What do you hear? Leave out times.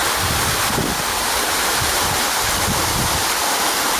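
Waterfall crashing onto rocks close by: a loud, steady rush of falling water and spray. Irregular low rumbles from wind and spray buffeting the microphone run underneath.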